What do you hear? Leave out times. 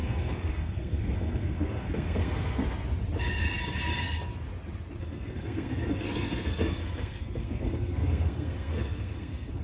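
Loaded coal hopper cars of a freight train rolling past with a steady low rumble.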